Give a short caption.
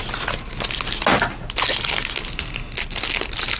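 Plastic and foil wrapping of a Topps Tier One baseball card pack crinkling and tearing as it is unwrapped by hand: irregular crackles.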